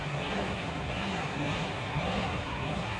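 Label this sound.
road traffic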